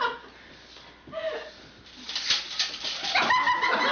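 A lull with a brief low voiced sound, then a burst of laughter followed by talking resumes near the end.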